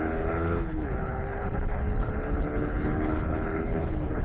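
Yamaha R15's 155cc liquid-cooled single-cylinder engine accelerating through the gears. Its pitch climbs, falls at an upshift about a second in, then climbs steadily again and falls at another shift near the end.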